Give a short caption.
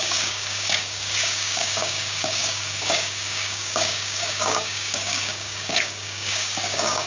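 Onions and tomatoes sizzling as they sauté in oil in a hammered metal kadai.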